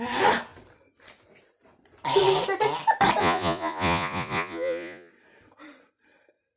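A boy coughs and splutters at the sourness of a lemon slice, then about two seconds in two boys break into loud laughter that lasts about three seconds and trails off into smaller breathy sounds.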